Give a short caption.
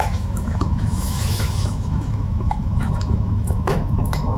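A dog gnawing a hard stick-shaped chew treat held between its paws: scattered short clicks of teeth on the chew.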